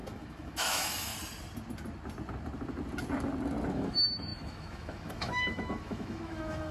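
Diesel shunting locomotive running steadily as it moves a Sorefame passenger coach slowly through the yard. A loud burst of air hiss comes about half a second in, and a few short high squeals follow in the second half.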